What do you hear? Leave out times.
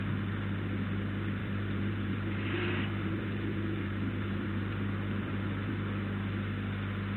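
Steady low electrical hum with background hiss from the camera's audio.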